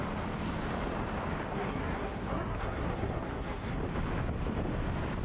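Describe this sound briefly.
Steady rush of wind buffeting the microphone, mixed with the road noise of travelling along a busy road.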